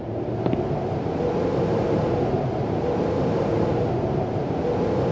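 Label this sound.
crow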